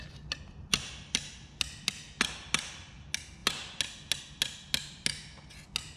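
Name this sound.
hammer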